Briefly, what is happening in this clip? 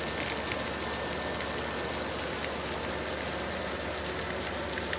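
Stone slinger truck's conveyor running and throwing drain rock.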